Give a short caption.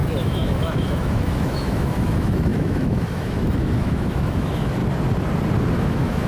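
Steady road and traffic noise heard from a moving motorcycle in city traffic.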